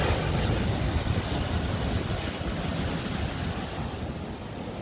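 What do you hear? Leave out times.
Jet airliner passing low on approach, its engine noise steady and mixed with wind on the microphone and surf.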